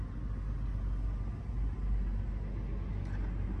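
Steady low rumble inside the cabin of a 2016 Toyota 4Runner, its 4.0-litre V6 idling.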